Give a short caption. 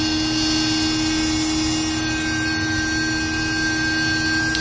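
Sonic electric toothbrush, rated 40,000 strokes per minute, switched on after a click and running with a steady buzz.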